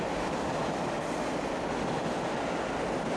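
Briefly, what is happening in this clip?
New York City subway train running along the open-cut tracks, a steady rumble of wheels on rail with some clickety-clack.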